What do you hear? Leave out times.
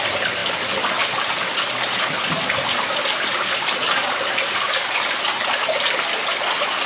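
Steady, even hiss like trickling water.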